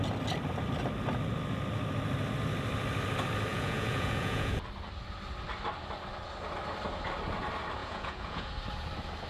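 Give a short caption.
Case crawler dozer's diesel engine running as the machine drives on its steel tracks, with a steady clatter from the tracks.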